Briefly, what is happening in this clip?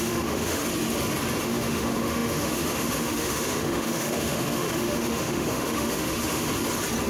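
Machinery running steadily.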